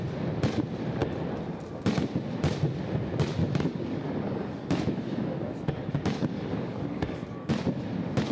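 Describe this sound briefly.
Fireworks display.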